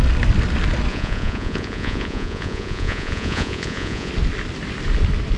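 Wind buffeting the microphone on a moving bicycle, a rough, fluttering rumble, with the crunch and scattered small clicks of the tyres rolling over a sandy dirt track.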